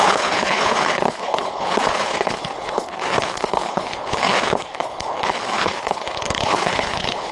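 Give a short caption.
Aerial fireworks bursting in a rapid, irregular string of sharp bangs.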